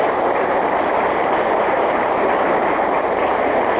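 Audience applauding steadily at the end of a talk, an even, dense clatter of clapping.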